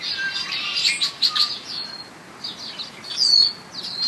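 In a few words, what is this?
songbird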